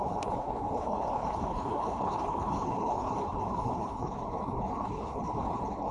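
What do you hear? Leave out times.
Electric trolling motor running steadily with a constant high hum, over a wash of water noise.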